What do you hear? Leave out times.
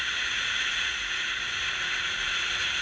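Wind rushing over the camera microphone on a moving sport motorcycle, with the engine's steady hum underneath.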